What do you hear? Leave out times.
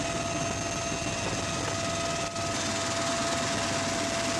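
Military helicopter running, a loud steady dense roar with a steady high whine over it.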